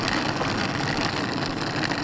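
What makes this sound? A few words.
rolling suitcase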